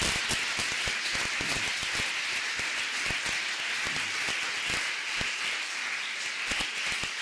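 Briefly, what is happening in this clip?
Audience applauding.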